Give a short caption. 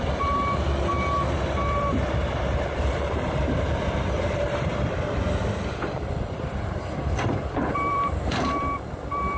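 Cat 312B hydraulic excavator's diesel engine running under load while it digs.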